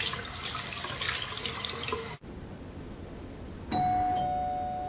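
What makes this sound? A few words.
doorbell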